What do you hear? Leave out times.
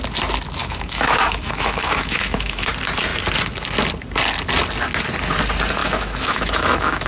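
Irregular small clicks and crinkly rustling: wooden chopsticks picking at sticky natto in a thin clear plastic dish, the dish flexing and rustling on a cloth bag.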